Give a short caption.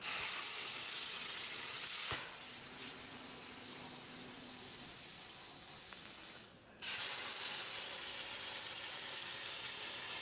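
Hypertherm 105 A plasma cutter torch cutting metal plate on a CNC table: the arc gives a loud, steady hiss.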